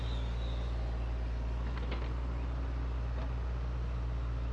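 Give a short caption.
Hydraulic excavator's diesel engine running steadily while it digs, with a few short knocks from the working machine.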